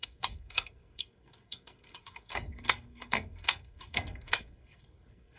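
Pull-chain switches and metal bead chains on a Quorum Pinwheel ceiling fan, clicking and rattling in a quick, uneven run as the chains are pulled; the light kit is switched off. The clicking stops a little before five seconds in.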